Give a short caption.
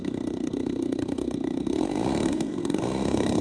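55cc two-stroke gasoline engine of a large RC model plane running on the ground.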